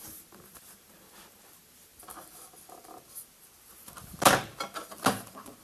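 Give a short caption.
Cardboard box and plastic ceiling-light fixture being handled while unpacked: scattered knocks, scrapes and rustles.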